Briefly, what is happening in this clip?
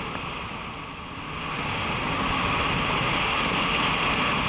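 Steady rush of wind over the microphone of a tandem speed wing in fast flight.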